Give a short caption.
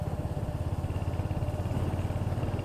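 Royal Enfield Hunter 350's single-cylinder engine running steadily at cruising speed, heard from the rider's seat.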